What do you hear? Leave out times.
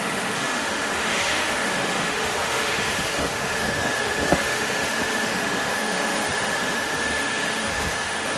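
Jet airliner's engines running at taxi power: a steady whine with a fixed high tone over a broad rushing noise, with a few sharp ticks.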